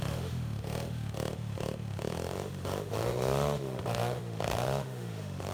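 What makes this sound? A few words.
mini bike engine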